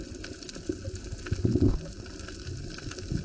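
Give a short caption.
Underwater sound from a camera held beneath the sea: muffled rushing and bubbling water with many irregular clicks and knocks.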